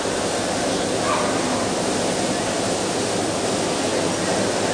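Steady hiss with a faint murmur of crowd voices in a large hall.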